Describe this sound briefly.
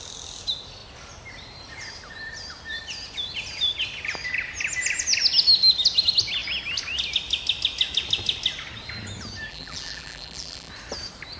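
Songbird singing.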